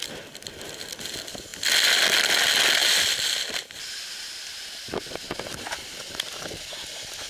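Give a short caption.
Storm waves breaking over a Baltic Sea pier, with wind-driven spray lashing the camera as a loud rushing hiss.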